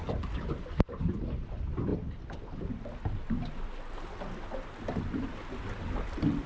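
Small wavelets lapping and slapping irregularly at the waterline, close to the microphone, with gusts of wind buffeting the microphone. There is a single sharp click about half a second in.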